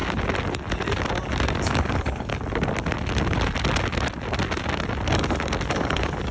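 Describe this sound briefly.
Hail and heavy rain drumming on a car, a dense patter of sharp hits over rushing wind noise.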